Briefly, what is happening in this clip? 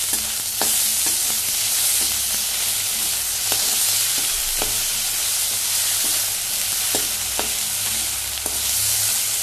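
Chopped onion and tomato sizzling in hot mustard oil in a metal wok, stirred with a perforated metal spatula that scrapes and now and then clicks sharply against the pan.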